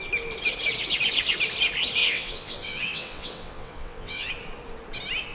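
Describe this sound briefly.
Songbirds chirping and trilling in a busy chorus.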